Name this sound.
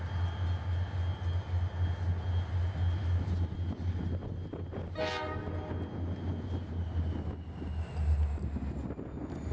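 train horn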